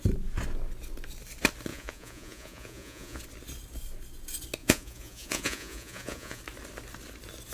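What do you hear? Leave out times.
Hands crushing and crumbling gym chalk and reformed chalk pieces in loose powder. The crunching is soft and dusty, with sharp snaps scattered through it as firmer pieces break.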